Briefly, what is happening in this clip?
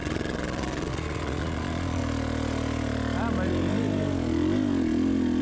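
Dirt bike engine running at low to moderate revs while the bike is ridden through a shallow river, the engine note shifting up and down.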